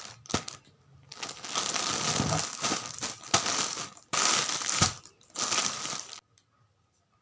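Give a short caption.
Plastic mailer bag crinkling and rustling as it is handled and turned over.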